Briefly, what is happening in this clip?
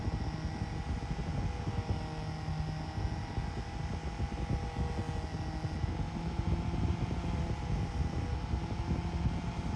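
Bench-mounted angle grinder running steadily while a rusty knife blade is held against its spinning disc. Its high whine sags slightly in pitch now and then as the blade is pressed on.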